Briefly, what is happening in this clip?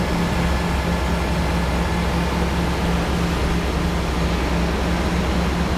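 Large diesel farm tractors running steadily at working revs while a forage wagon unloads chopped corn silage into a silage bagger, a loud continuous machinery drone.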